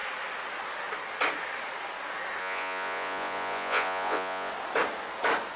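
About five sharp clicks or taps at uneven intervals over a steady background hiss. The last, near the end, is the loudest.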